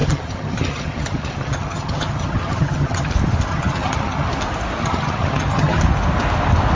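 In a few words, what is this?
footsteps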